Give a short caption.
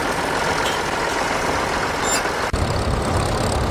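Small vintage tractor engine running steadily under load as it pulls a mounted plough through the furrow.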